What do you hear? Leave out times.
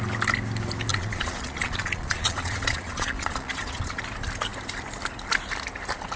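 Pigs slurping and sucking up a liquid feed of produce and water from shallow pans: a continuous, irregular run of wet sucking, dribbling and splashing sounds.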